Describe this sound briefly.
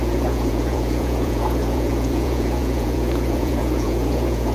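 Aquarium filter running: a steady low hum with trickling water.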